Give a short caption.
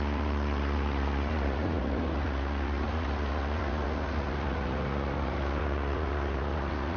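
Paramotor engine and propeller running steadily in flight.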